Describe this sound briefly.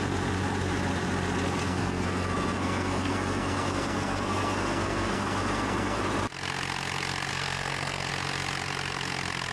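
Tractor diesel engine running steadily under load while driving a wheat thresher, with the thresher's drum and fan whirring.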